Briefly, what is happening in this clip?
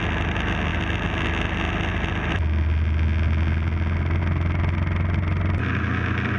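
BMW F650 motorcycle engine running steadily while the bike cruises at road speed.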